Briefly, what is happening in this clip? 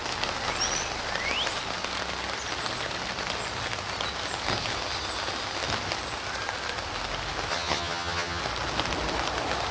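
Steady rain falling: an even hiss with scattered drip ticks.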